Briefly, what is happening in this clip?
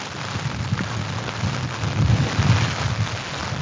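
Heavy rain pouring on a tent, with low rumbles of thunder and gusts.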